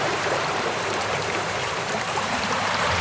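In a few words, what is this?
flowing water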